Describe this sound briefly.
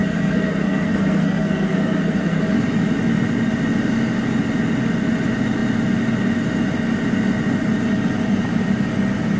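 A steady mechanical drone with a low hum and a faint, even whine above it, unchanging throughout with no distinct events.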